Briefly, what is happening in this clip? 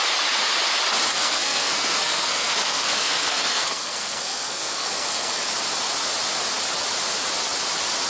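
Rochester Falls, a wide, low waterfall, pouring into its pool as an even rush of water. Its loudness steps up a couple of times and drops back again.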